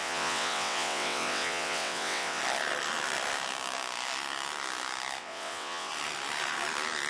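Several dirt bike engines revving hard around the motocross track, a dense buzzing whose pitch keeps rising and falling with the throttle.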